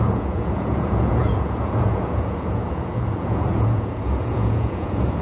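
Toei Asakusa Line 5500 series electric train running through a tunnel, heard from inside the front car: a steady low rumble of wheels and running gear on the rails.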